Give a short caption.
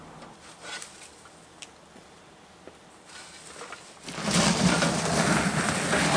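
Loaded wheelbarrow pushed over gravel.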